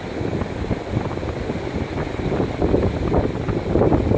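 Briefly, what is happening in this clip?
Wind buffeting the microphone in uneven gusts, over the wash of ocean surf running up the sand.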